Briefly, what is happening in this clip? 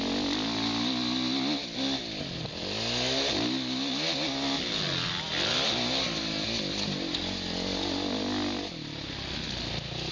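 Suzuki RM-Z450 motocross bike's single-cylinder four-stroke engine being ridden hard round a dirt track, its revs rising and falling again and again. Heard close up from the rider's helmet, with a steady rush of wind and noise over it.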